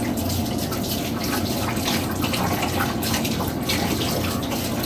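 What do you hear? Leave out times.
Kitchen tap running into a sink, with water splashing as hands are washed under it.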